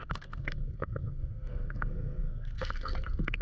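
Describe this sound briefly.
Camera going under the sea surface by hand.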